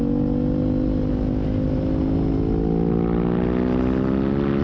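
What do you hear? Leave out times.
Racing motorcycle engine at speed heard from on board, its pitch climbing as it accelerates and falling sharply again and again through gear changes and braking, over steady wind rush.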